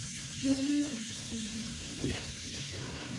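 Steady sizzling hiss from a hot wok on the stove, the sound of food cooking in hot oil and liquid.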